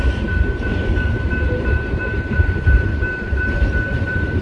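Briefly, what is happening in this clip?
Freight cars rolling slowly through a grade crossing: a steady low rumble of wheels on the rails with occasional sharp clicks, over the crossing's warning bell, a constant high ringing tone.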